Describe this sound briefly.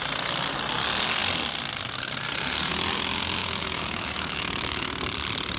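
Racing pump boats' engines running hard as the boats speed away, a loud continuous engine noise with a steady hiss above it.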